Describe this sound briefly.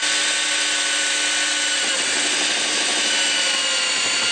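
Drill press boring a large bit into a hardwood ball for a mallet head. The motor whine sags and rises in pitch as the bit loads up and eases off.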